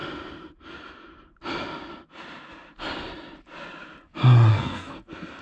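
A man breathing hard and fast, panting in and out about twice a second, with louder voiced gasps near the end. He is out of breath after running off in fright.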